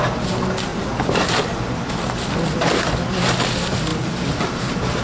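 Plastic bag crinkling in brief flurries as it is pulled off a round of noodle dough, over the steady hum of a busy market kitchen.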